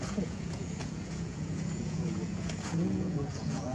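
Indistinct human voices talking in the background over a steady noise haze, with one voice holding a low note through the middle.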